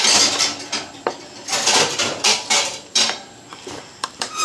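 Spoon stirring pancake batter in a glass bowl, scraping and clinking against the glass in uneven strokes.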